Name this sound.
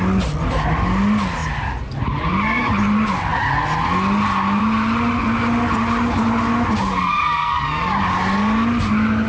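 drift car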